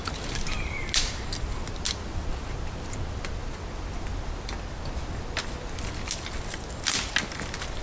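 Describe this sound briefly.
A small campfire of dry sticks being tended, with wood crackling and snapping: a few separate sharp cracks.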